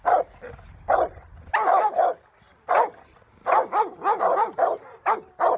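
Rottweiler barking hard and repeatedly, close to two barks a second with some in quick pairs, at a helper hidden in a blind: the bark-and-hold of protection training.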